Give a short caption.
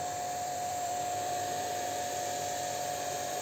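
Pressure washer running steadily with a constant motor whine, its jet hissing as it sprays water onto an air conditioner's outdoor condenser coil to clean it.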